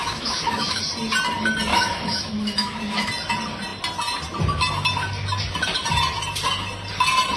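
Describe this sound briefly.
Sheep bleating several times in a barn, over a constant clatter of hooves and metal pen rails.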